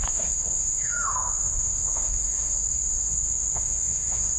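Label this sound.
insects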